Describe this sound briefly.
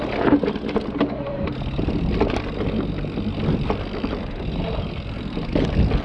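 Electric mountain bike ridden over a rough dirt trail: a steady rolling noise of tyres on the ground, with frequent knocks and rattles as the bike jolts over bumps.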